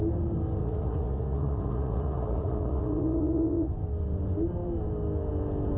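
Porsche 991.1 GT3 RS's naturally aspirated 4.0-litre flat-six heard from inside the cabin under load. The engine note climbs steadily in pitch, dips briefly about three and a half seconds in, then climbs again, over a steady low road and tyre rumble.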